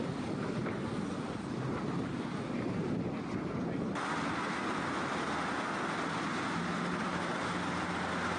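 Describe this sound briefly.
Wind buffeting the microphone and water rushing past a motorboat, with a steady engine hum underneath.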